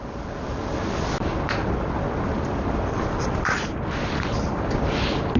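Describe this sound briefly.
Sharp plastic clicks and taps from handling a heart-shaped plastic eyeshadow compact as its clear hinged lid is opened.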